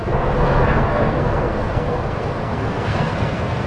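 A steady rumbling noise with a hiss, starting abruptly after a cut and slowly fading.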